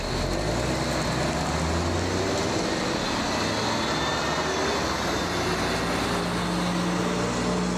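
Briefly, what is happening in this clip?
A motor vehicle's engine running nearby, a steady low hum whose pitch shifts in steps.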